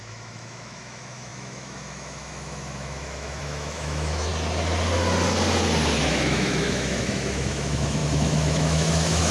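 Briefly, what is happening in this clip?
Koleje Lubuskie SA139 diesel multiple unit passing through the station without stopping.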